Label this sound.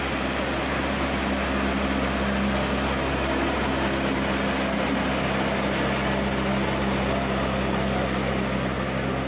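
outboard motor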